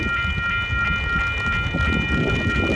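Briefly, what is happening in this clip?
Approaching freight train led by a TasRail TR-class diesel locomotive.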